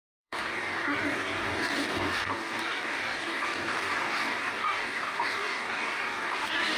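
A steady rush of running water begins a moment in, with small clicks and scrapes of a knife slitting open a catfish's belly on a wooden chopping board.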